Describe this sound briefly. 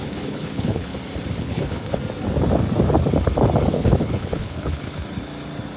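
An engine running steadily, a low even hum.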